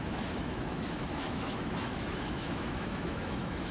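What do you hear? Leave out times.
A freight train's high-sided wagons rolling steadily past at close range, a continuous rumble of steel wheels on rail with clicking from the wheels crossing rail joints.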